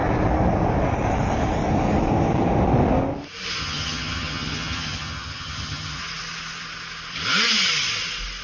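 Motorcycle riding noise from a helmet camera: loud engine and wind rumble while moving. About three seconds in it cuts to a quieter hiss of slow traffic, and near the end the engine gives a short rev that rises and falls.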